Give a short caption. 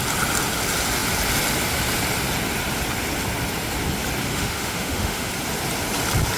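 Sea waves washing in among shoreline rocks: a steady rush of surf that swells and eases as each wave comes in and drains back.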